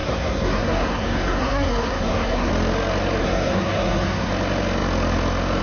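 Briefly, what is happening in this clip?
A JCB backhoe loader's diesel engine running steadily while its rear backhoe digs soil, with a thin high whine over the engine.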